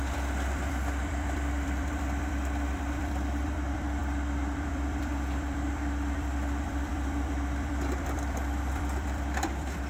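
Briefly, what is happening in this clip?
Kobelco SK210LC-9 hydraulic excavator running with a steady low diesel drone while the boom and grapple are worked, with a few sharp clunks along the way.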